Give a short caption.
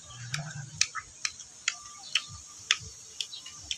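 Close-up eating sounds of a person eating tamarind by hand: many small mouth clicks, lip smacks and chewing noises.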